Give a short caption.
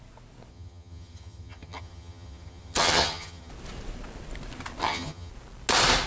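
Diana 48 side-lever spring-piston air rifle firing pellets through a chronograph.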